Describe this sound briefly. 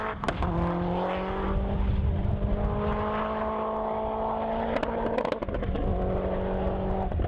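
Suzuki Swift Maxi-class rally car's engine at full throttle on gravel.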